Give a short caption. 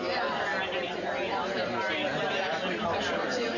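Chatter of many people talking at once in several small groups, voices overlapping in a steady babble, with one woman's voice nearer than the rest.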